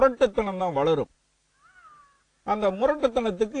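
A man speaking, and in a pause about two seconds in, a short faint animal call that rises and then falls in pitch. Speech resumes after it.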